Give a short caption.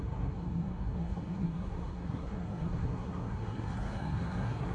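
Airplane passing overhead.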